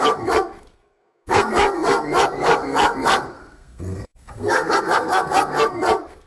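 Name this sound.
dog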